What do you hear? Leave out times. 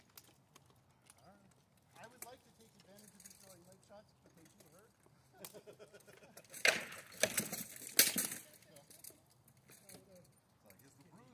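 Rattan swords striking shields and armour in flurries of rapid sharp cracks and clacks.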